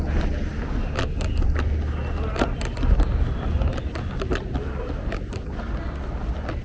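Street ambience: a steady low rumble with irregular light clicks of footsteps on cobblestones.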